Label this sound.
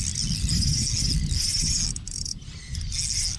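fishing reel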